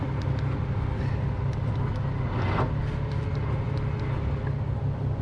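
Wrecker's diesel engine running steadily while its underlift is worked by remote, with a short hiss about two and a half seconds in.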